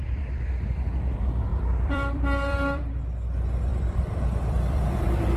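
A Peterbilt 579 semi truck's horn sounds once for about a second, a couple of seconds in. The truck's engine and tyre noise then grow louder as it draws up close and passes.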